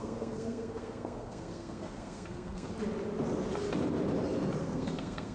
Dzerginsk, Nikolo-Ugreshsky Monastery, inside Nikolsky Cathedral
22 May 2011, ~16:00